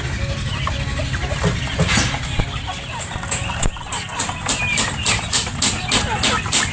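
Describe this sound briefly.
Backyard chickens clucking now and then.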